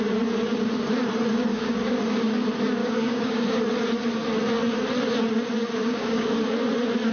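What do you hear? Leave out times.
Many honeybees buzzing together in a steady, unbroken drone: a low hum with a strong overtone above it.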